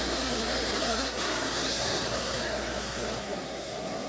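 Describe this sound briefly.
Bench grinder running steadily while a steel ball peen hammer head is pressed against its wire wheel to strip off rust, a rough brushing noise over the motor hum in two long spells.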